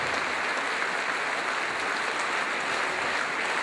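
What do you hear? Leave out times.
Audience applauding steadily in a concert hall.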